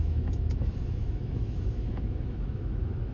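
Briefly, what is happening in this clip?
Steady low rumble of road and engine noise heard inside a Mercedes-Benz car driving on a wet road, growing slowly louder.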